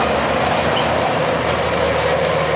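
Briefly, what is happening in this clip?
New Holland TG210 tractor's six-cylinder turbo diesel engine running steadily under load as it pulls a tillage tool through the soil.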